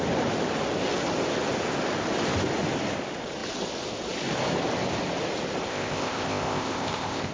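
A steady rushing noise, like surf or wind, that swells and eases a few times and cuts off suddenly near the end.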